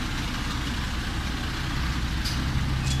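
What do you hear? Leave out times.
Diesel engine of a Volvo F10 crane truck running steadily as a low hum.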